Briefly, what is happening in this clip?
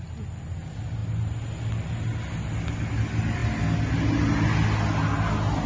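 Steady low rumble of a motor vehicle engine running.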